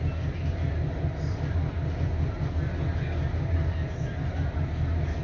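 Interior noise of a 3100 class hybrid diesel railcar under way: a steady low rumble from its diesel engine and wheels on the rails.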